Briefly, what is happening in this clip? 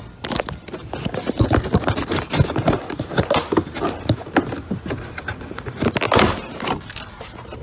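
Plastic interior trim behind the glove box of a 2006 Acura TL clicking and knocking as a panel is pushed in and worked loose by hand.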